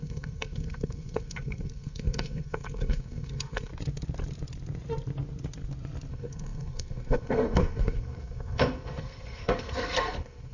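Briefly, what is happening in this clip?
Wood fire burning in a firebox, crackling and snapping over a steady low rumble of flame.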